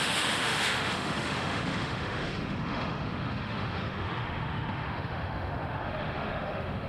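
Twin-engine business jet at takeoff thrust, lifting off and climbing away: a steady jet roar, heaviest in the low rumble, whose high hiss fades from about two to three seconds in as the aircraft moves off.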